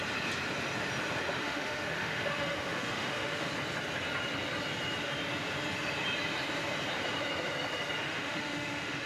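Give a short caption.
Loaded grain hopper wagons rolling past, steel wheels clattering steadily on the rails with a thin high ringing over the rumble.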